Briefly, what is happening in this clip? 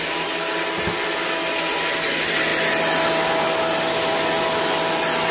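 Delta Shopmaster TP300 12-inch portable planer running steadily with freshly changed blades, its motor giving a constant hum with a few steady tones.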